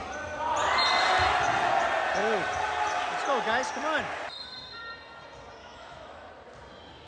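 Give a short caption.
Volleyball rallies echoing in a large gymnasium: the ball being struck and bouncing, short squeaks of sneakers on the hardwood floor, and players and spectators shouting and cheering.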